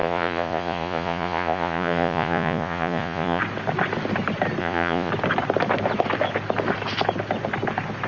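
Horse hooves on a dirt trail: a rapid, continuous run of hoofbeats from riders on the move.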